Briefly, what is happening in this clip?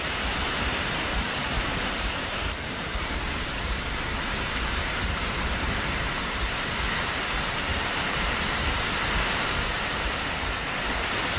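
Heavy rain pouring down, a dense steady hiss.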